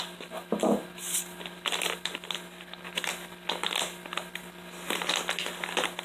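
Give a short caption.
Plastic robot toy figure being handled and its parts moved: scattered clicks and rattles of hard plastic mixed with crinkling of plastic packaging. Two heavier knocks stand out.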